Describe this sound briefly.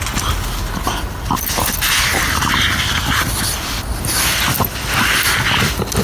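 French bulldog sniffing and breathing noisily, in repeated short bursts, with its nose to a wall.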